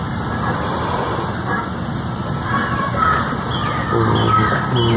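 A bird calling a few times, starting about halfway through, over faint outdoor background.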